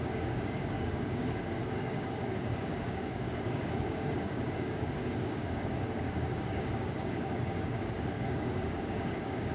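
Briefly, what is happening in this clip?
Steady low rumbling background noise with a faint constant hum, unchanging throughout.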